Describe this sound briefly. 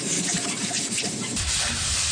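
Trowel and gloved hand scraping and rubbing wet cement render onto small mortar walls in repeated gritty strokes, with a few breaks where the scraping stops.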